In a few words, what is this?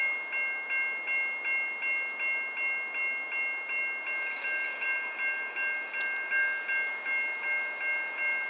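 crossing bell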